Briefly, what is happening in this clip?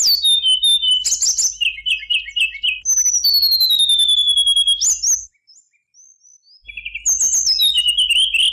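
Hill blue flycatcher singing.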